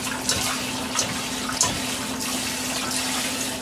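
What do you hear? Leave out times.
Water running from a kitchen tap and splashing in the sink, with a few short knocks.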